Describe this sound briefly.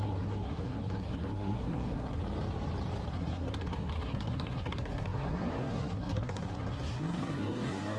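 Loud car engine revving and accelerating.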